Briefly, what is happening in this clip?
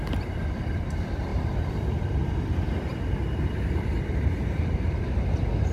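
Intermodal container freight train passing at trackside: a steady rumble and clatter of wagon wheels on the rails, growing slightly louder.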